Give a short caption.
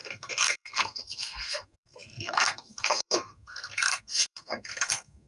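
Scissors cutting through a sheet of red craft paper: runs of crisp snips and paper crackle come in bursts with short pauses between them as the paper is turned and repositioned.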